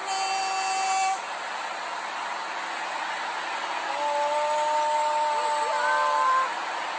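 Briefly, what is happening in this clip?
Busy city street noise of traffic, with long steady car-horn tones.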